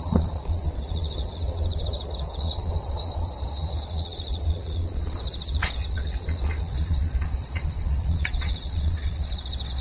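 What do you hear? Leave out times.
A steady chorus of crickets, a continuous high chirring, with a few soft clicks and steps scattered through it.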